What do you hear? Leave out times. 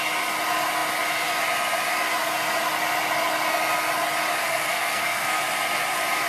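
Handheld hair dryer running steadily on a constant whir with a steady hum, blowing on a freshly painted wooden sign to dry the paint.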